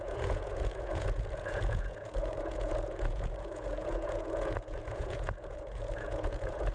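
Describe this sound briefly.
Riding noise from a camera mounted on a mountain bike's front fork on a dirt trail: a constant low rumble of wind buffeting and vibration, tyre noise on dirt, and frequent short clicks and knocks from the bike bouncing over the rough ground.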